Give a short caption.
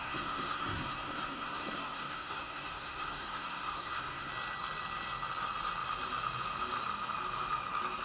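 Dental saliva ejector suction running in the patient's mouth, a steady hiss with a faint thin tone above it.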